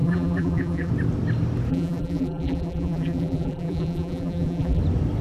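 Small songbirds chirping in short runs of quick notes over a steady low rumble.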